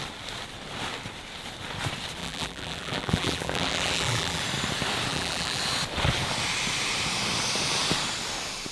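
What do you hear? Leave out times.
An inflatable sleeping pad being filled with a nylon pump sack: two long stretches of rushing air and nylon rustling, with a few sharp clicks.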